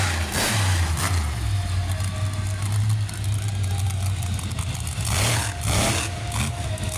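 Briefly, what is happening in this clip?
Monster truck's engine running hard, revving up and easing off several times as the truck drives around the dirt arena.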